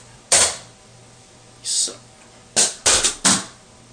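Hard plastic cracks of Rubik's Cubes being thrown: one loud crack about half a second in, a short swish near two seconds, then a quick run of four cracks near the end.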